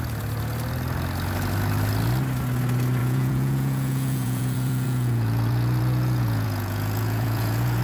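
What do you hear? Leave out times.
Farmall Cub tractor's four-cylinder engine running steadily while chopping dry corn stalks.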